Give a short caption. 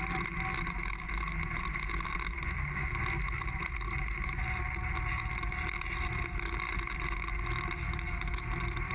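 ATV engine running under way along a dirt trail, with a constant low rumble.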